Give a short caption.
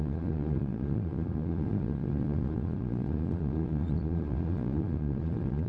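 Steady roar of engine and airflow noise inside the cabin of a Boeing 767-300 in flight.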